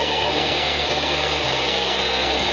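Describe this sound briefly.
Personal bullet-style blender motor running at full speed, blending leaves in water into a green liquid.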